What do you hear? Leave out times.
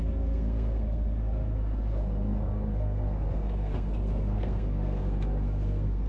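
Crab potting boat's engine running steadily, a deep even drone.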